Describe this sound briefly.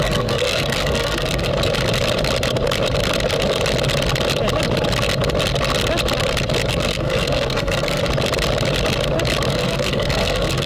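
Dryland dog-sled training rig rolling over grass behind a running dog team: a loud, steady rumble and rattle from the wheels and frame, with many small clicks.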